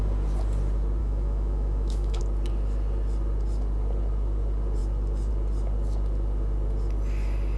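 Steady low hum with a few faint, short clicks over it.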